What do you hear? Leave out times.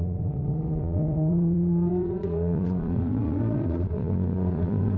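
Turbocharged five-cylinder engine from an Audi RS3, heard from inside the cabin at full throttle.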